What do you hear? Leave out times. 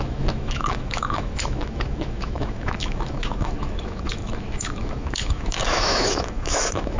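Biting and chewing into the hard, crunchy coloured shell of a novelty dessert. Steady small crackles run through it, with a handful of louder crunching bites.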